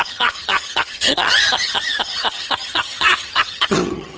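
Exaggerated, cackling laughter in rapid, even 'ha-ha' pulses, about five a second, stopping about four seconds in.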